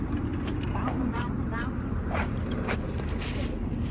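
Metal shopping cart rolling over parking-lot asphalt, a steady low rumble, with a jangle of keys as it comes up to the car.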